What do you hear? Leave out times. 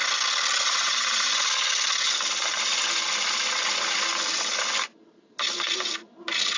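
Sanding.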